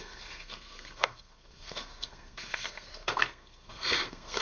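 Small cardboard box being handled and a speed cube slid out of it: scattered scrapes and taps of card, a sharp click about a second in, and louder rustling near the end.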